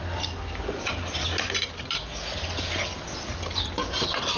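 Metal ladle and utensils clinking against a stainless steel pot and plate as coconut curry is ladled out: a handful of sharp, separate clinks.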